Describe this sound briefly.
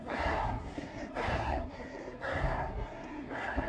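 A mountain-bike racer breathing hard.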